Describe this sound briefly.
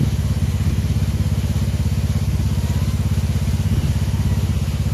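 Motor scooter engine running steadily with a low rumble.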